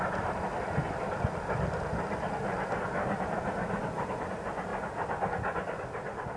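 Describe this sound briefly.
Narrow-gauge steam freight train working up a 4 percent grade.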